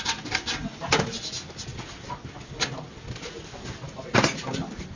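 Irregular knocks and taps of construction work, one every second or so, the loudest about four seconds in.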